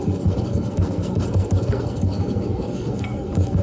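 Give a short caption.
Graphite pencil scratching on paper in many quick, short strokes, drawing fine lines of grass.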